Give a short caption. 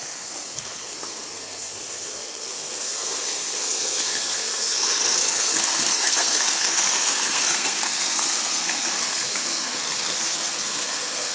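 Model train running on sectional track laid on a hard floor: the small electric locomotive's motor and the freight wagons' wheels make a steady running noise.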